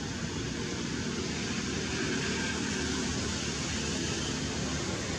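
Steady, even background hiss with no distinct calls or knocks.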